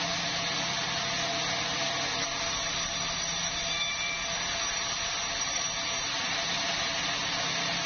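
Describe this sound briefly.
Large band sawmill running steadily as red meranti timber is fed past its blade: a constant machine drone with a steady high whine, unchanging throughout.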